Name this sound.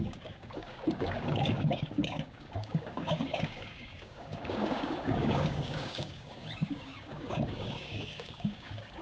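water on hull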